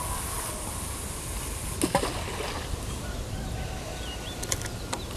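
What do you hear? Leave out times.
A spinning rod being cast.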